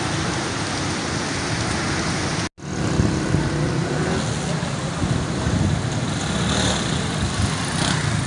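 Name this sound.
traffic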